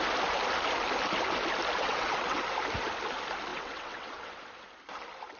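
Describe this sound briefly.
Water running and splashing steadily, a spa spilling over into a pool.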